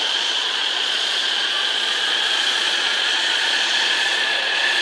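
Electric trains running: a steady hiss with high, even whining tones and a fainter whine that rises slowly in pitch.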